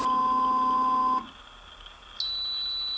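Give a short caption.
Anycubic Wash & Cure station ending its UV curing cycle as the timer runs out.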